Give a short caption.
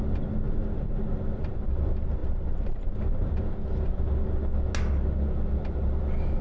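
Volvo truck's diesel engine heard from inside the cab, running steadily at low road speed with its pitch stepping up and down several times as it drives.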